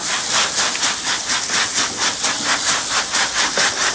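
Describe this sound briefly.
Crushed malt grain pouring from a bucket into hot strike water in a mash tun.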